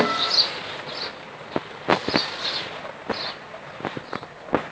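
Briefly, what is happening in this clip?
Birds chirping quickly and repeatedly, with a few lower whistled notes, over a faint steady hiss of rain falling on wet asphalt.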